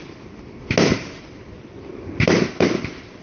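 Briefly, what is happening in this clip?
Aerial fireworks bursting overhead.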